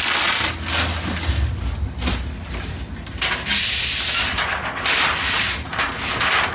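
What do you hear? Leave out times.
Irregular rustling and handling noises of sublimation paper and neoprene pieces around a heat press.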